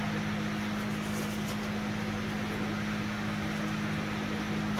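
A steady low machine hum, like a fan or motor running, with a single sharp click about four and a half seconds in.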